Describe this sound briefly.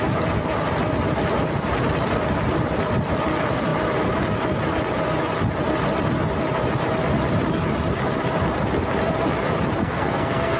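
Motorcycle engine running steadily at cruising speed, with a steady whine that drifts slightly in pitch, mixed with road and wind noise buffeting the microphone.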